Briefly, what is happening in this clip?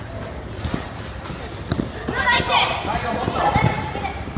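Voices of children and onlookers calling out during a futsal game, with a few sharp thuds of the ball being kicked.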